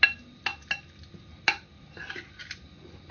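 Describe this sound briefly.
Metal spoon stirring a thick seasoning paste in a glass bowl, with irregular clinks and scrapes of the spoon against the glass.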